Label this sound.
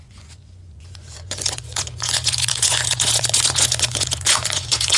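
card pack wrapper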